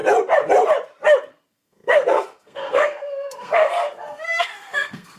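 Dogs barking excitedly in rapid volleys. They break off briefly after about a second and a half, then start again with a few longer, higher-pitched cries mixed in.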